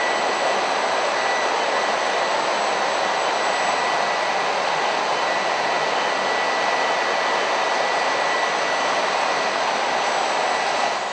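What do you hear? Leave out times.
A pallet film-hooding packaging machine running: a steady hiss with a thin high whine.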